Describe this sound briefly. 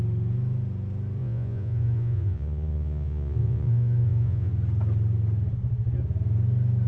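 Polaris RZR side-by-side engine running at low, fairly steady revs, with small throttle changes now and then, on a slow rock crawl.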